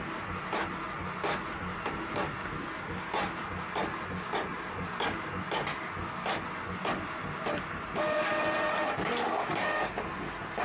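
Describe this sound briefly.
Canon Pixma MG3650 inkjet printer printing a page.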